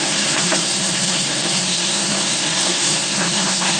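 Sliced onions and garlic sizzling in oil in a frying pan on a low flame, a steady hiss, while a wooden spatula stirs them with a few light scrapes. A steady low hum runs underneath.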